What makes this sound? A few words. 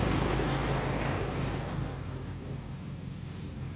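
lawnmower engine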